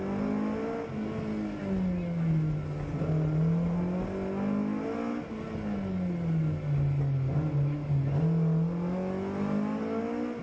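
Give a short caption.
BMW M3 rally car's engine heard from inside the cockpit while driven hard on a stage, revving up and falling back again and again as it is pushed through the gears and corners.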